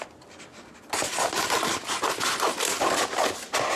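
Decor transfer sheets crinkling and scraping as they are handled, a quick irregular run of small rustles that starts about a second in.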